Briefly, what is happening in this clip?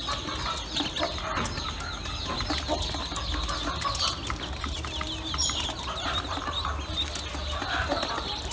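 A brood of Pekin ducklings peeping nonstop, many short high peeps overlapping, with scattered light taps of bills pecking feed in a metal bowl.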